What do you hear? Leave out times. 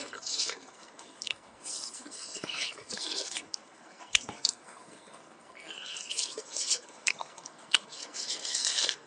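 Two people chewing and biting smoked pork and rice, eaten by hand, in irregular bursts with a few sharp clicks.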